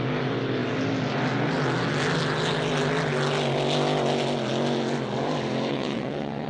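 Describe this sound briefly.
Supercharged V8 racing hydroplane running flat out on the water.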